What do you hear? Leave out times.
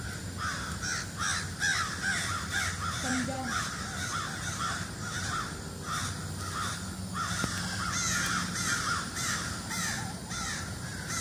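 A chorus of many birds calling loudly and constantly, short harsh calls tumbling over one another: alarm calls, the birds mobbing a black bear sitting up in a tree.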